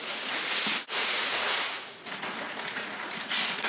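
Plastic bag and wrapping rustling and crinkling as a bag of aquarium pebbles is handled and pulled out. There is a brief pause about a second in and a louder burst of crinkling near the end.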